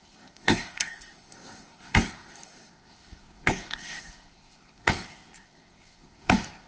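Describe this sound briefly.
An axe chopping into the trunk of a standing pine at its notch.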